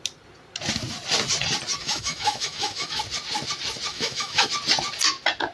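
Fingers rubbing and handling an inflated latex modelling balloon: a dense run of small rubbing squeaks and crackles that starts after a second or so of quiet, with a few sharper clicks near the end.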